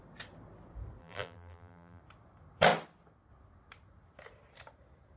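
Remington Tyrant .22 break-barrel air rifle being handled and readied: one loud, sharp crack about two and a half seconds in, with lighter clicks and knocks before and after it.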